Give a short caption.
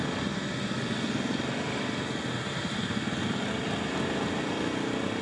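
ATV engine running while riding a dirt trail.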